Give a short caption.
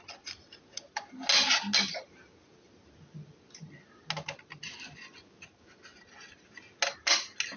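Small plastic toy train parts being handled and fitted together by hand.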